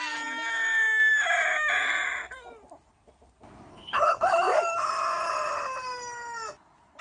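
Rooster crowing twice, each cock-a-doodle-doo lasting about two and a half seconds, with a gap of over a second between them.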